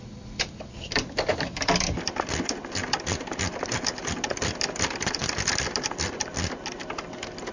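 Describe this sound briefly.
Socket ratchet clicking in rapid runs as the bolt is driven into a refrigerator roller assembly.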